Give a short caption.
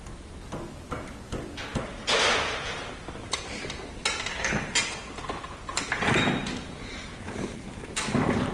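Heavy steel gearbox parts being handled and fitted.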